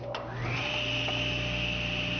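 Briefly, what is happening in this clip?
Table saw switched on.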